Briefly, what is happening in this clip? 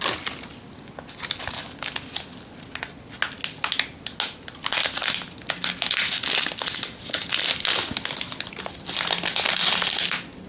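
Plastic snack wrappers crinkling and tearing as Umaibo and other dagashi packets are handled and torn open, in repeated bursts with short pauses between them.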